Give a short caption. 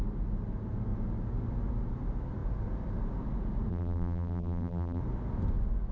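11th-generation Honda Civic e:HEV hybrid driving, heard from inside the car.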